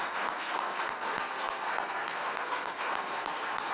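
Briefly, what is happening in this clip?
A roomful of people applauding.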